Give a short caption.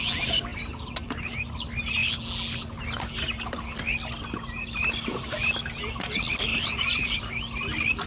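Catfish thrashing in muddy water as they are grabbed by hand: wet splashes and sharp slaps.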